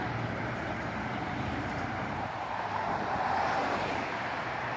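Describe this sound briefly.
Busy city street traffic: cars, vans and buses driving past on a multi-lane road, a steady rush of engines and tyres.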